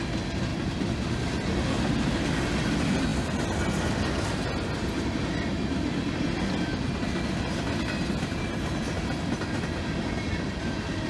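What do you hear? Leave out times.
Freight train of open-top hopper cars rolling past at close range.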